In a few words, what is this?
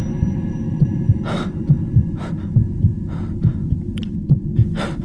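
heartbeat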